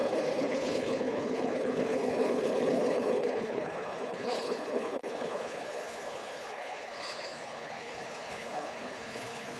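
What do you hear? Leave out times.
Electric drive motors and hydraulic pump of radio-controlled construction models whirring steadily.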